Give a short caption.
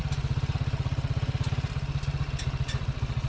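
Motorcycle engine running steadily while riding, a rapid even throb, with scattered light ticks and rattles.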